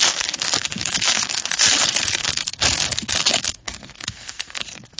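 Wrapper of a Topps baseball card jumbo pack being torn open and crinkled by hand: dense crackling for nearly four seconds, then a few scattered crinkles.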